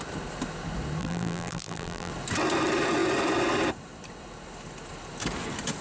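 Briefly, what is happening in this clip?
Car engine and road noise heard from inside the cabin, with two loud, sudden blasts of rushing noise that start and stop abruptly.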